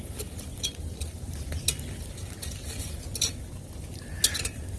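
A metal spoon scooping thick muffin batter from a cup into a foil loaf pan: soft wet squishes and scattered light clicks of the spoon against the cup and pan, over a low steady background rumble.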